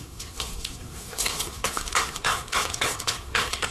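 A deck of tarot cards being shuffled overhand by hand: soft, quick card-on-card flicks that start about a second in and come at roughly three to four a second.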